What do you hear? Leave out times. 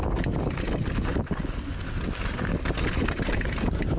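Mountain bike rolling fast down a rocky dirt trail: wind rushing over the microphone, tyres crunching on gravel, and many quick clicks and knocks as the bike rattles over stones.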